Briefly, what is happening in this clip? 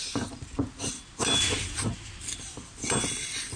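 Decompressor valve being lapped into its seat in a Malossi cylinder head with grinding paste, turned back and forth by a screwdriver.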